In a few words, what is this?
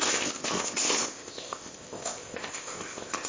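plastic bag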